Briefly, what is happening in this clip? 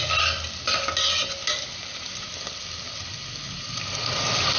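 A metal ladle stirring spinach and sweetcorn as they sizzle in a pressure-cooker pot: a steady sizzle.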